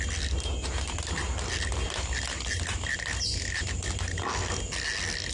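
Irregular clicks and rustles of a fishing rod and reel being handled while a hooked tambaqui is played, over a steady low rumble, with a few short faint high chirps.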